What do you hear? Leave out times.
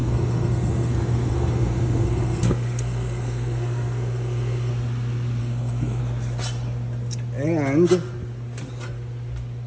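Mr. Heater Big Maxx MHU50 gas unit heater running, its blower giving a steady low hum.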